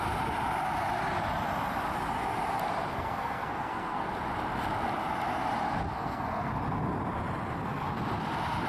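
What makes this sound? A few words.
jet airliner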